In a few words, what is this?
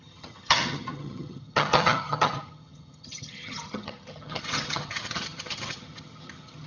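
knife chopping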